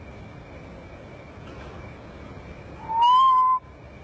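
A common potoo giving one loud whistled note of a little under a second, rising slightly and then held level, about three seconds in. A faint steady high tone and hiss run underneath.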